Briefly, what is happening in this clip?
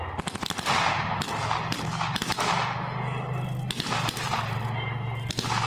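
Rapid blank-fire gunfire: overlapping bursts of machine-gun and rifle shots, with a vehicle engine running steadily underneath.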